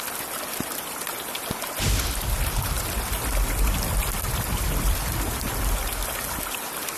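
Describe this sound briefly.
Heavy rain falling steadily, with several rolls of deep thunder rumbling underneath that set in abruptly and fade.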